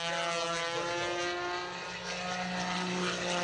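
Engine and propeller of a modified Pitts S-2S aerobatic biplane droning steadily at high power as it dives down to a low pass over the runway, the pitch shifting a little about halfway through.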